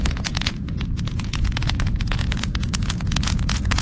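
Campfire of burning sticks crackling, with many sharp, irregular pops over a low steady rumble.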